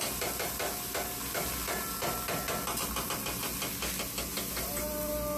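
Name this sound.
spatula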